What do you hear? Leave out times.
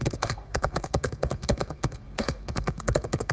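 Typing on a keyboard.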